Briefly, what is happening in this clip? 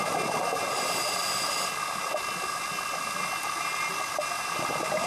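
A scuba diver breathing through a regulator, heard underwater: a short hiss on each inhale.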